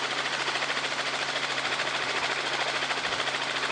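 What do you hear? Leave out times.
Helicopter rotor and engine noise heard from aboard the helicopter: a steady, fast, even chop over a low hum.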